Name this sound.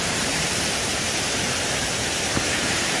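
stream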